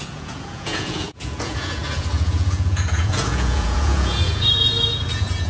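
Low rumble of street traffic, motorbikes and other vehicles running close by, growing louder about two seconds in, with a few light clinks in the first second and a brief high ringing tone near the end.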